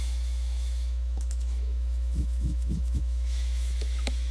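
Steady low electrical hum, like mains hum picked up by the recording microphone, with about four soft knocks a little past halfway and a few faint clicks.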